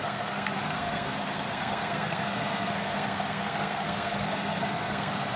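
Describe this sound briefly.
2017 Nissan X-Trail's 2.5-litre QR25 four-cylinder petrol engine idling steadily, heard close up in the open engine bay.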